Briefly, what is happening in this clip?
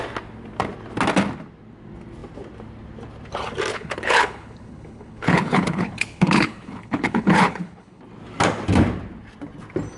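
Hard plastic tool-kit cases being shuffled and knocked together in a metal tool chest drawer: about a dozen irregular clunks and clatters.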